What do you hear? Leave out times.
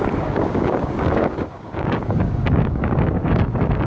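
Steady engine and road noise inside a moving Volvo semi truck's cab, with wind buffeting the microphone.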